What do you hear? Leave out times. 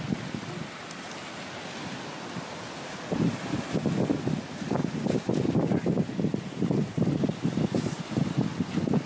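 Small waves washing over a rocky shore, with wind buffeting the microphone.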